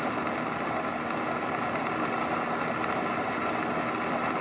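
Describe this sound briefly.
Carlton radial drill running steadily, its bit cutting a bolt hole through a steel plate, as an even machine hum with the noise of the cut. Its 250-volt DC motor is arcing and running on low voltage, by the owner's account.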